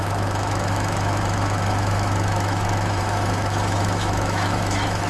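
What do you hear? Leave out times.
Cine film projector running.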